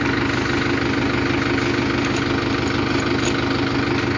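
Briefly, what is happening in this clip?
Mahindra Yuvo 575 tractor's four-cylinder diesel engine running steadily at low revs.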